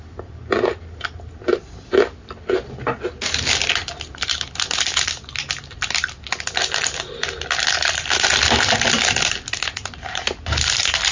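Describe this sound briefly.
Clear plastic snack wrapper crinkling and tearing as it is handled and opened, in long stretches of dense crackle with short clicks and ticks before and after.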